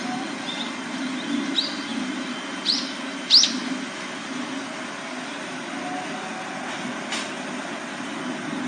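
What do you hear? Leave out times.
Several short rising bird chirps over a steady low rumble.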